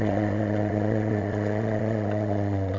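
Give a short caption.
Lada Niva engines revving through mud, pitch rising and falling as the drivers work the throttle.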